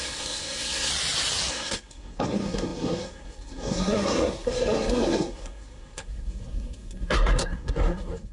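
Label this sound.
sizzling pan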